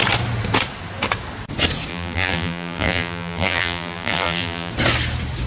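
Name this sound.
hoe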